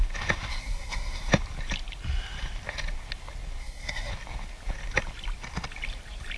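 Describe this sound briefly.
Shallow lake water sloshing and splashing as a largemouth bass is held in it by hand and released.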